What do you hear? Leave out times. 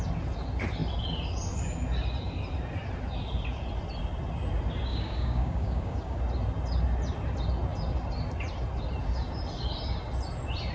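Birds chirping and singing in scattered short phrases over a steady low background rumble.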